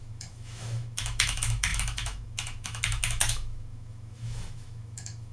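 Typing on a computer keyboard, entering a web address: a quick run of keystrokes lasting about three seconds, then a few scattered keys, over a low steady hum.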